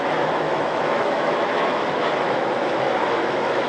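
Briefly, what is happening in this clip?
NASCAR Cup Series cars' V8 engines running on track as a dense, steady blend.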